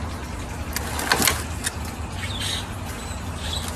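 Scissors snipping twice in quick succession about one and a half seconds in, cutting back willow stems, over a steady low hum.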